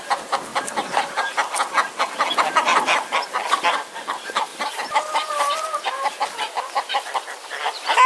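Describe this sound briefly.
Chickens clucking, a steady run of quick clucks broken by three short, loud calls.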